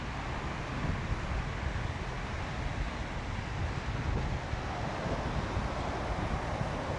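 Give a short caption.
Steady rush of water churning out of a spillway running high after heavy rain, with wind buffeting the microphone.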